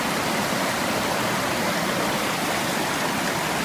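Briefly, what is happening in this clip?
Fast-flowing muddy floodwater from a flash flood rushing along a street, churning around a tree trunk and a pole: a steady, unbroken rush of water.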